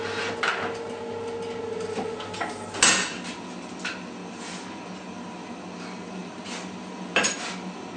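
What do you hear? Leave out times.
Metalworking shop sounds: a few sharp metallic clanks and knocks over a faint hum.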